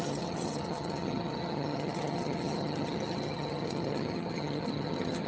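A steady mechanical hum at an unchanging pitch, like a motor running at constant speed, with a few faint clicks.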